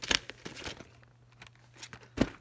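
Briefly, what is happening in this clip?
Plastic clamshell VHS cases and cassette tapes being handled: irregular clicks, snaps and rustling as a case is opened and a tape is picked up and moved about, in clusters with a short quieter pause early on.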